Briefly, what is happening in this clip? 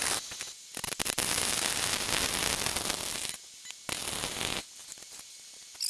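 Electric arc welder crackling and hissing on steel.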